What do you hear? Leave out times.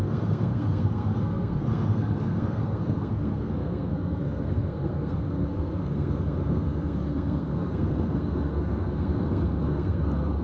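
Gornergrat Railway electric rack train running, heard from inside the carriage as a steady low rumble.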